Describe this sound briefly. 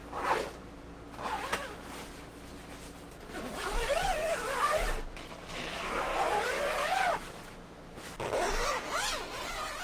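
Zippers on a tent trailer's canvas window panels being pulled open in about six separate runs, each a rasp whose pitch rises and falls with the speed of the pull, along with the canvas flap rustling.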